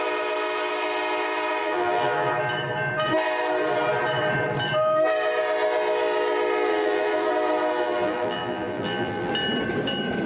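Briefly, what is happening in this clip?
Amtrak Downeaster train sounding its horn for a grade crossing in several loud blasts, the last running into the rumble of the train passing close before the sound cuts off.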